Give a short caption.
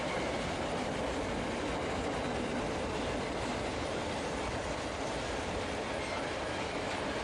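Freight train of loaded flatcars rolling past: a steady, continuous rumble and clatter of steel wheels on the rails.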